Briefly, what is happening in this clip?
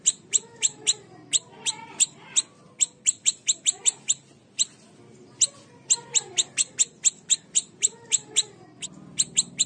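Siri-siri kecil bird calling.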